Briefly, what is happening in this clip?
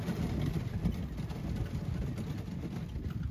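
Utility vehicle's engine idling with a steady low hum.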